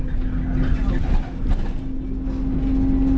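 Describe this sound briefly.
Alexander Dennis Enviro 200 single-deck bus heard from inside the passenger cabin while under way.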